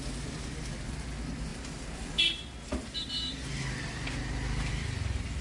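Low steady rumble of street traffic, with a brief high squeal about two seconds in and a sharp knock half a second later.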